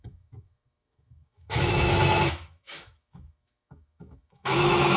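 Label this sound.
drill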